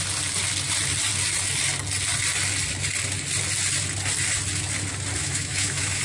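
Plastic oven bag crinkling and crackling in the hands as its open end is gathered and twisted shut around the potatoes.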